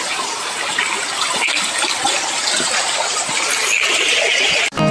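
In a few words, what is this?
running water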